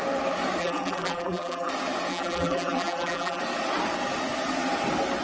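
Kobelco hydraulic crawler excavator working in a dig: engine and hydraulics running steadily with a steady whine, and two sharp knocks, one about half a second in and one about three and a half seconds in.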